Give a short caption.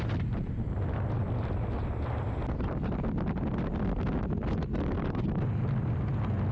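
Wind rushing over the microphone of a selfie-stick camera on a moving electric unicycle, mixed with road noise.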